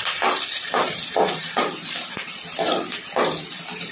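Chopped onions sizzling in hot sesame oil in a kadai: a steady frying hiss with many scattered crackles, while a metal spoon stirs them.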